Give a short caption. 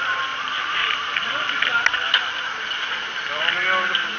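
Indistinct chatter from a group of cyclists gathered nearby, with no clear words. A few sharp clicks cut through it.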